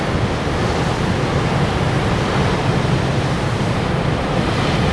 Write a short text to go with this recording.
On the coast, Sound of the waves, Zoom H2n MS +XY